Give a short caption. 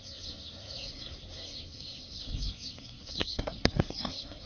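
Many small birds chirping at once, a steady busy twittering.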